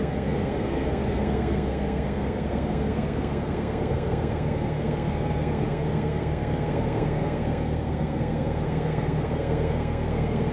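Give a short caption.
Jabiru light aircraft's four-cylinder engine and propeller droning steadily at reduced power on approach, heard from inside the cockpit.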